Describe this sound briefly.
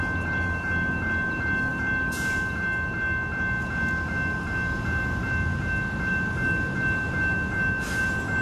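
Diesel freight locomotives rumbling steadily as a train approaches, with steady high-pitched tones sounding over the rumble.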